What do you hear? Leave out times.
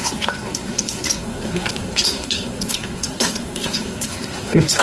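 Close-up eating sounds of people eating alimasag (blue swimming crab) cooked in coconut milk by hand: a steady run of sharp wet clicks and smacks from crab shell being picked apart, meat being sucked out and chewed.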